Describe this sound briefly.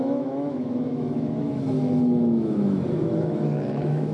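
Several racing superbikes' engines screaming past, their pitch climbing and dropping repeatedly as the riders shift gears and brake for corners.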